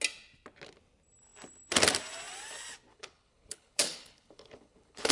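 Cordless electric impact driver backing out plastic-panel fasteners in a few short trigger bursts: a brief spin, a longer whirring run near the middle, and a loud burst of rapid hammering near the end as it impacts a fastener loose.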